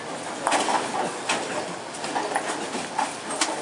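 Bowling alley lane noise: bowling balls rolling down the lanes, with scattered sharp crashes and clatter of pins being struck on the surrounding lanes.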